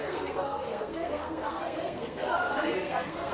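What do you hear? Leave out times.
Overlapping chatter of many people talking at once, with no single voice standing out.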